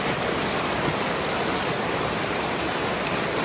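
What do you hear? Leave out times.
Impounded pond water rushing steadily through a narrow breach in a beaver dam, pouring and splashing down over the dam's sticks and mud.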